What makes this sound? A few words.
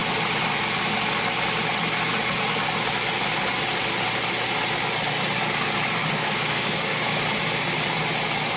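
food processor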